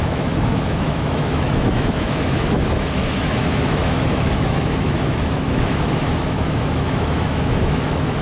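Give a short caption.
Chao Phraya Express Boat under way: the engine runs with a steady low hum under a constant rush of water along the hull, and wind buffets the microphone.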